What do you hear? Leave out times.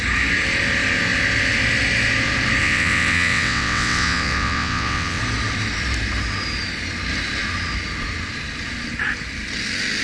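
ATV engine running while being ridden.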